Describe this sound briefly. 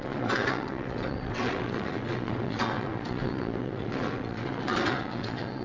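Egg grading machine running.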